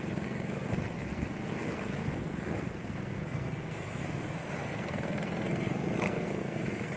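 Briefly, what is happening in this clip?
Small motorcycle engine running while riding along a road, its pitch shifting up and down with speed, over a steady rush of road noise.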